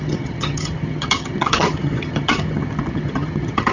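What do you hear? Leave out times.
Irregular small clicks and light metal taps from the mechanism of a DeSisti 1K light fixture being handled during a repair.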